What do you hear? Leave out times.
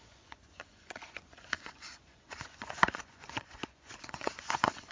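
Small cardboard cosmetic boxes and packaging handled by hand.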